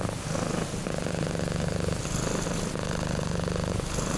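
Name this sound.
cat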